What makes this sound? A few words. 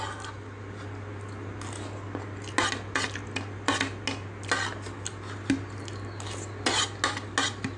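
spoon on plate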